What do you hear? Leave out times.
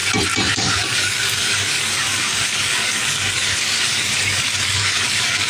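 Bone-in chops sizzling steadily as they fry in a pan.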